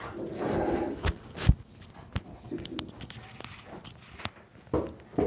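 A pet dog making short vocal sounds, with several sharp clicks and knocks from a microphone being handled.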